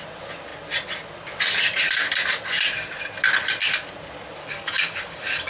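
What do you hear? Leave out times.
Metal parts of a disassembled rifle being handled: a scattered run of light metallic clicks, clinks and short scrapes.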